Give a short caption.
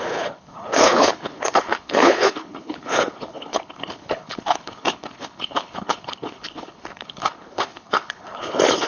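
Close-miked eating of luosifen (spicy snail rice noodle soup): wet chewing and mouth sounds with many small clicks, broken by a few louder slurps of noodles and broth.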